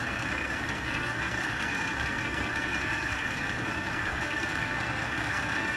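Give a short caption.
Diesel railcars (KiHa 40-series and KiHa 185-series) idling at a standstill, a steady engine hum.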